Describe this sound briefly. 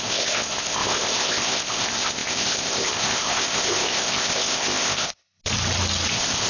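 Steady rain falling onto a concrete slab and a pool of muddy standing water: an even, dense hiss of drops splashing.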